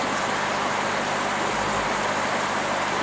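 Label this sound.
background noise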